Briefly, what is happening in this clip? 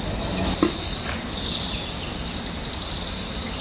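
Insects chirring steadily in one high band over a steady low rumble.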